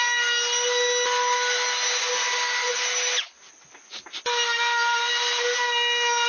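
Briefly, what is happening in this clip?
Clicks and knocks of a Milwaukee M12 FUEL cordless trim router being handled and fitted with a bearing-guided bit.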